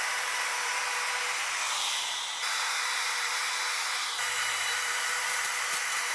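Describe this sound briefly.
Makita compact router running at full speed with a 45-degree chamfer bit, cutting a chamfer along the edge of a wooden 1x2 board: a steady high whine throughout.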